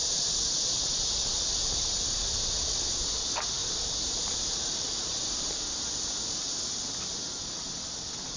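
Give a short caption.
Cicadas singing in a steady, high-pitched summer chorus.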